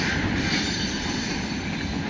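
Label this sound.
freight train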